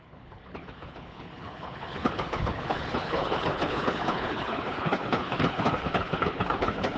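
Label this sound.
train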